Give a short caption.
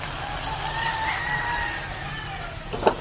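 A rooster crowing.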